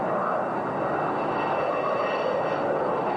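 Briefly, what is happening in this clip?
MiG-29 fighter's twin turbofan jet engines running as it taxis: a steady, loud jet roar with high whining tones held through it.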